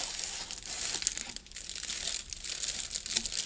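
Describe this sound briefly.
Clear plastic packaging crinkling and rustling in the hands as items are lifted out of a cardboard box, a busy run of small crackles.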